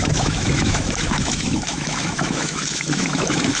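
Footsteps wading through shallow, muddy stream water in boots, with irregular small splashes and sloshing.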